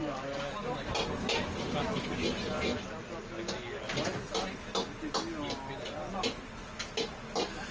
Rue Sainte-Ursule, Toulouse, France - Fufu Ramen
Fufu Ramen Japanese restaurant
captation : ZOOMH6
France métropolitaine, France, January 2022